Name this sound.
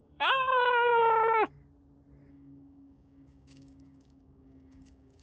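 wailing cry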